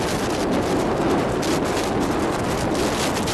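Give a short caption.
Wind buffeting the microphone over a steady rumble of road noise from a moving vehicle.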